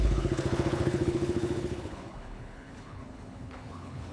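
Motorcycle engine running as the bike pulls away, a fast pulsing beat that is loud at first and fades over about two seconds. A fainter steady hum follows.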